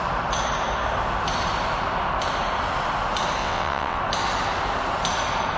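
Steady mechanical hum with a light, high-pitched metallic tick repeating about once a second, six times.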